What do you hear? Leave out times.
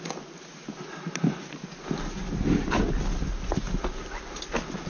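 Boots scrambling over loose limestone rock and scree, with stones scraping and clattering and small metallic clinks of climbing gear in many short, sharp knocks.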